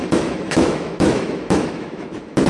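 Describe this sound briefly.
Aerial fireworks shells bursting in quick succession.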